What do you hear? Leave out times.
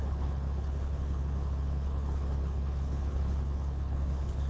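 Piston engine and propeller of a small single-engine high-wing airplane running at taxi power, a steady low drone heard from inside the cabin.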